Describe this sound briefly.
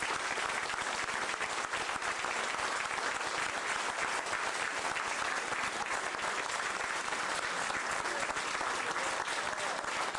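A large audience clapping steadily, a dense unbroken patter of many hands, with some voices mixed in.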